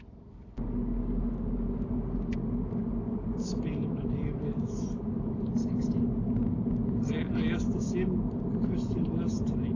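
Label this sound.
car interior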